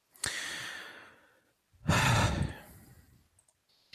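A man breathes in about half a second in, then lets out a long, loud sigh into the microphone about two seconds in.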